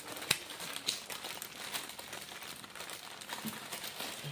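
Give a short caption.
Clear plastic bag crinkling as hands work it open, with scattered small sharp clicks.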